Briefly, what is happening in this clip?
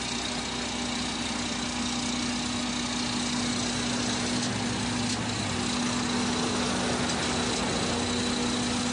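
Mobile crane's engine running steadily with an even hum while it holds a suspended powerboat.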